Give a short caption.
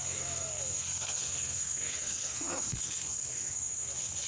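Insects droning steadily at a high pitch.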